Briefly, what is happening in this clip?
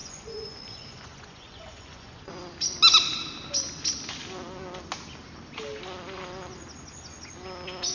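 Outdoor nature ambience of small bird chirps and whistles over the buzz of flies or other insects.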